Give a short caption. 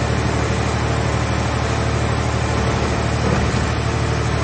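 Car scrap baler running with a steady hydraulic hum and a high whine.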